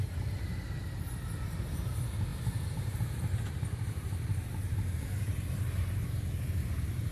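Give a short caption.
A line of motorcycles, several of them BMW touring bikes, riding slowly past one after another, their engines running steadily.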